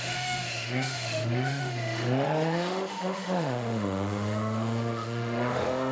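Rally car engine revving hard while driving fast. Its pitch rises and falls, climbs steeply about two and a half seconds in, then drops sharply.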